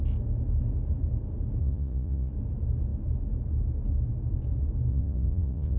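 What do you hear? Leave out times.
Car driving on the road.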